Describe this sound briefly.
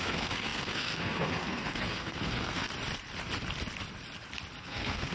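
Dust cloud from a building demolition rolling over the microphone.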